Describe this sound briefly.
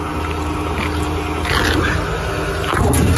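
A 6.4L Power Stroke diesel idling steadily with its PTO engaged, under a series of sharp clicks and clunks from utility-body compartment doors and latches being opened.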